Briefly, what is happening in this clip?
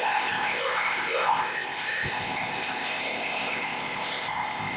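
Indoor gym sound during a basketball game: a basketball bouncing on the hardwood, short squeaks, and a crowd of spectators talking and calling out.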